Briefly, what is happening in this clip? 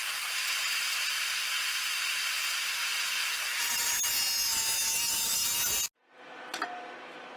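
Jeweller's soldering torch hissing steadily.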